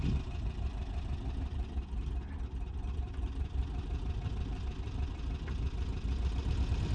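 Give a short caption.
Car engine running as the vehicle is driven off in first gear.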